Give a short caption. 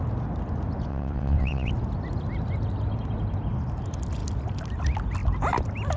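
Mute swan cygnets peeping.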